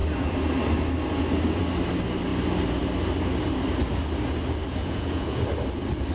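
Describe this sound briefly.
Stockholm A32 light-rail tram running along the track, heard from inside the driver's cab: a steady rumble of wheels on rail with occasional clicks.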